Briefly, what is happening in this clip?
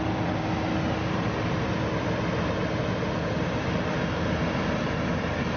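New Holland TX32 combine harvester at work in a grain crop.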